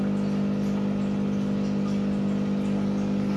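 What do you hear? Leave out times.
Aquarium pumps humming steadily, with faint bubbling from a ring air stone in a goldfish tank.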